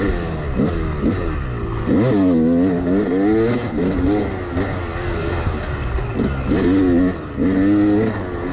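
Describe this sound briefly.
Two-stroke Yamaha dirt bike engine revving up and dropping off again and again as the rider works the throttle and gears along a trail.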